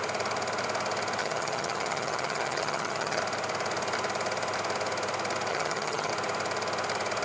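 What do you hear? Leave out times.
A machine running steadily with a fast, even clatter and a constant hum, unchanged throughout.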